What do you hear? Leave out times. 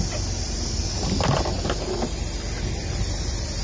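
Car tyre slowly rolling over and crushing hard plastic toys and syringes on asphalt.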